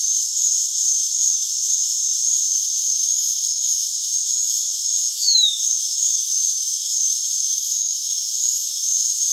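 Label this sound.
insects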